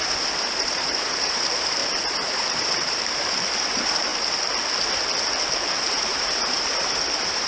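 Shallow, rocky stream running over stones: a steady rush of water.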